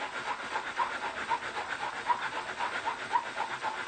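Edge of a steel cabinet scraper, held vertical, rubbed back and forth on 500-grit abrasive paper over glass, in quick even strokes about four a second. It is the edge being polished flat and square before the burr is turned.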